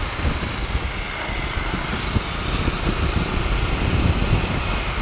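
Bajaj Dominar 250 motorcycle riding at a steady speed: its single-cylinder engine running under a steady rush of wind on the microphone.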